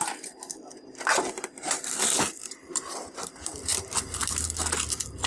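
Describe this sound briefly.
One layer of thin metal strip being peeled and unwound off a wound transformer core, crackling and scraping as it comes away from the layers beneath, with irregular sharp cracks and clicks.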